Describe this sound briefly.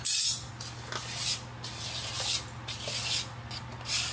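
About a dozen short, rough scraping and rubbing strokes as scattered metal debris is cleared off the garage's concrete floor by hand.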